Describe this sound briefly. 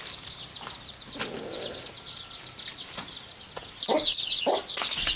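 A machete chopping and slicing into fresh bamboo shoots, trimming off the husks and base in quick, irregular strokes.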